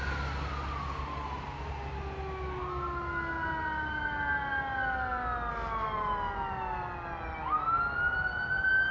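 Fire engine siren wailing as the engine approaches: long tones falling slowly in pitch, rising again sharply about three-quarters of the way through and holding high, over a steady low rumble.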